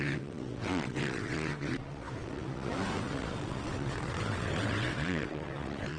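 Beta 450 four-stroke motocross bike being ridden hard on dirt, its engine pitch rising and falling over and over as the throttle is opened and shut.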